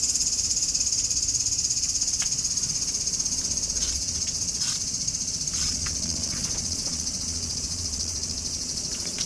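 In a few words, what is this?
insect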